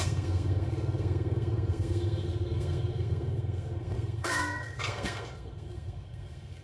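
Dogs eating dry kibble from stainless steel bowls, with faint scattered clicks. About halfway through, a steel bowl clanks once and rings briefly. A steady low hum runs underneath.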